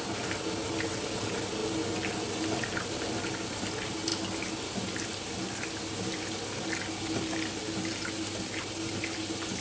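Raw chicken livers being squeezed and turned by hand in a bowl: soft wet squelches and small sticky clicks, over a steady faint hum.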